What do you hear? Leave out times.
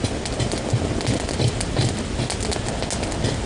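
Wood campfire crackling, with sharp pops scattered throughout.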